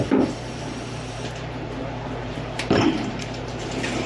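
Hand tools and wire terminals clacking on a wooden workbench: two sharp clacks right at the start and another about three seconds in, over a low steady hum.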